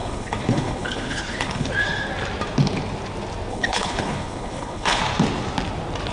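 Badminton rally: rackets striking a shuttlecock about six times, a sharp hit every second or so, the loudest just after four and a half seconds in, with brief squeaks of court shoes between the hits.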